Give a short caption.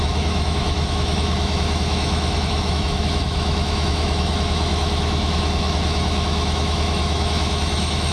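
WDP4D diesel locomotive's 16-cylinder two-stroke EMD engine idling at standstill: a loud, deep, even drone that holds the same pitch throughout.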